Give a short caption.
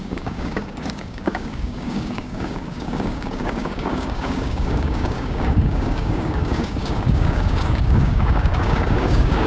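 Polygon Siskiu T7 mountain bike's tyres rolling over a trail thick with leaves and sticks, a continuous rushing noise with scattered short crackles and knocks, mixed with wind buffeting the microphone.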